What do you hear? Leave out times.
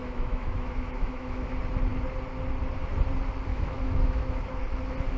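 Wind buffeting the microphone of a handlebar camera on a bicycle riding downhill at speed, with a steady low hum from the moving bike that wavers slightly in pitch and fades in and out.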